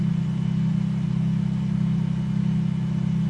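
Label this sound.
hum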